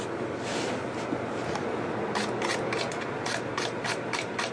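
A plastic wrapper being cut open with a pocketknife and handled: a soft rustle, then from about halfway on a quick run of short, light crinkles and clicks.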